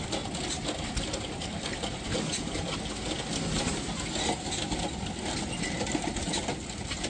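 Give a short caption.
Vintage John Deere corn sheller running steadily, its chain drive and workings clattering while shelled kernels rattle out of the spout into a cloth bag.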